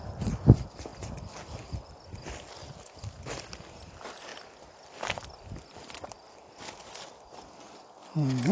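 Footsteps crunching over scattered rubbish and debris, an irregular series of short crunches and clicks.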